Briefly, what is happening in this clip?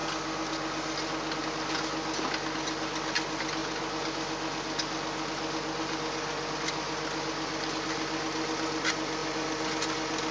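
Tractor engine running steadily under load as it tows a plastic mulch layer, with a few light clicks and rattles from the implement.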